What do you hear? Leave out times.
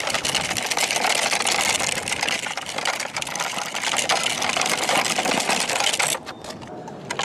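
Toy construction trucks' tracks and rubber tyres rolling and scraping over gritty, sand-covered pavement, with a crunching, crackly grind and occasional knocks.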